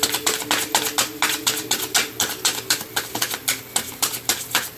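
A deck of tarot cards being shuffled overhand by hand: a continuous run of soft card slaps and clicks, about five a second.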